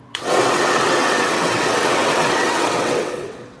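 Chaoba 2000 W hair dryer switched on with a click at its higher fan speed, giving a steady, loud rush of air, then switched off near the end and winding down.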